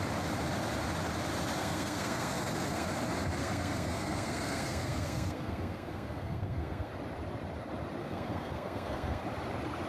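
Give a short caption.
Ocean surf breaking and washing over rocks and a beach, a steady rushing noise mixed with wind buffeting the microphone.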